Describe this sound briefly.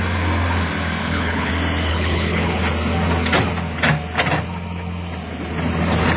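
Kobelco SK120-1 excavator's diesel engine running steadily as the machine swings and digs, its note rising and falling a little with the load.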